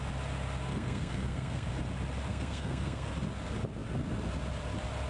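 Case CVX tractor's diesel engine running steadily under load as it pulls a trailed Grimme potato harvester, with the harvester's machinery running along with it. A brief dip comes about three and a half seconds in.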